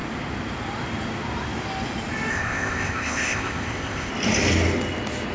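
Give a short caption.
Road traffic running steadily.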